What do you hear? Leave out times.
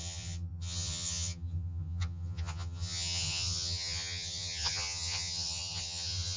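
Aerosol can of spray rubber coating hissing in long bursts, broken by several short pauses as the nozzle is released and pressed again.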